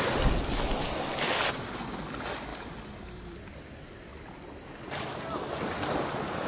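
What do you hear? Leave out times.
Rushing water and wind noise, with wind buffeting the microphone.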